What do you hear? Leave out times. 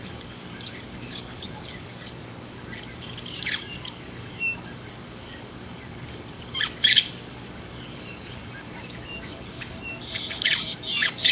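Wild birds calling at a watering hole: short, sharp chirps and whistles scattered irregularly, with a few louder calls among them. A faint steady low hum runs underneath.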